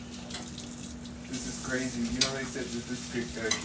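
Kitchen sounds: food sizzling in a pan on the stove, with dishes clinking and water at the sink. From about halfway a voice comes in, not in clear words, and becomes the loudest sound.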